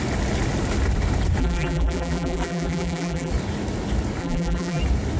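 Steady rain falling on the street, lawns and trees, with a bird giving two short rising chirps, about one and a half seconds in and again near the end.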